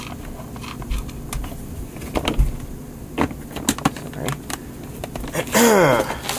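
Scattered light clicks and taps from handling a breadboard, jumper wires and the camera on a workbench, with a brief voice sound about five seconds in.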